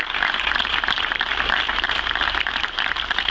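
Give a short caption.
Crowd applauding.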